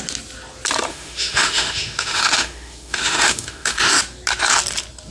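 Plastic toys and a small screwdriver being set down and slid across a rough concrete floor: a string of about seven short scrapes and rattles.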